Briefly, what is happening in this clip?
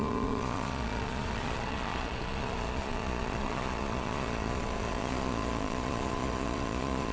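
Tuned 125cc engine with modified intake and exhaust and ignition advanced to 42 degrees, pulling under way with its note climbing slowly.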